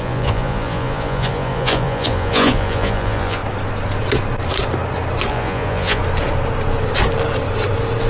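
Fillet knife cutting a golden tilefish's fillet off its backbone and rib bones: scattered sharp clicks and scrapes, over a steady low hum.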